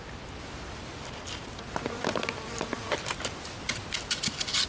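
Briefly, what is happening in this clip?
Hands stuffing seasoned pork mixture into a green bamboo tube.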